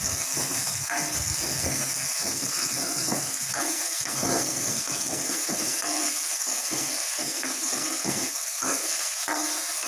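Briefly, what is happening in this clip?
Shallots, tomatoes and dried red chillies sizzling in hot oil in a metal kadai while a spatula scrapes and stirs them.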